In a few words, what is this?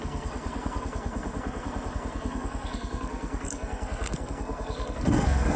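motorcycle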